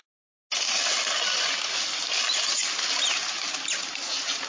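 Dry leaf litter rustling and crackling under a macaque moving on the forest floor, with a few brief high-pitched chirps in the middle. The sound drops out for half a second near the start.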